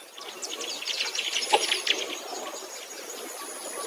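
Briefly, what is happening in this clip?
Outdoor nature ambience: birds chirping in quick runs of short high notes.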